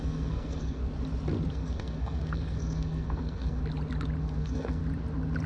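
A hooked herabuna (Japanese crucian carp) splashing and thrashing at the pond surface as it is played on a float rod: faint, scattered small splashes, with a short thump about one and a half seconds in, over a steady low hum.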